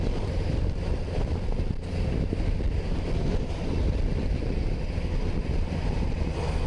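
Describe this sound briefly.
BMW touring motorcycle's engine running under way in traffic, with heavy wind and road noise over it.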